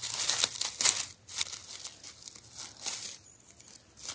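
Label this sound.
footsteps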